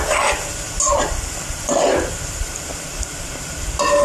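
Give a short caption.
Bread gulab jamun balls deep-frying in oil in a metal pot on a high flame, sizzling steadily. A utensil stirs through the oil in about four short strokes.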